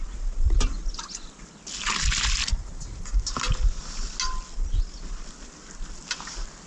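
Water poured from a small metal bowl into flour in a plastic basin, then hands mixing it into dough. There are a few sharp clicks, one with a brief ring, as the metal bowl knocks.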